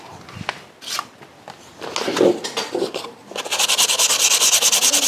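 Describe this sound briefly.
Light clicks and knocks of small starter-motor parts being handled.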